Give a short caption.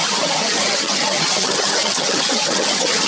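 Steady hiss of outdoor background noise.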